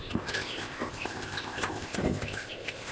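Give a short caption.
Light metallic clicks and knocks of a wire bird-cage trap as its door is handled and set, with small birds chirping in the background.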